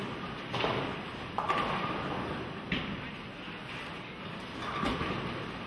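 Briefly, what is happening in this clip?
Bowling centre during competition.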